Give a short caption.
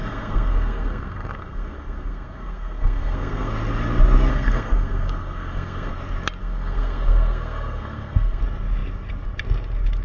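Racing ride-on lawn mower engine heard from onboard, revving and easing off with its pitch sliding down.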